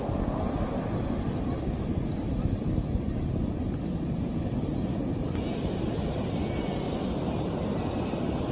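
Steady low rumble of ocean surf breaking on the shore, with wind buffeting the microphone.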